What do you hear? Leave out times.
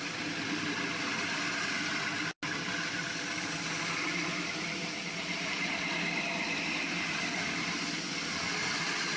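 Electric walk-behind floor grinder running steadily, its grinding head working dry over a concrete floor.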